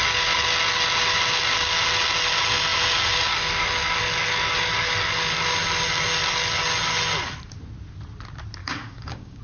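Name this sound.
electric motor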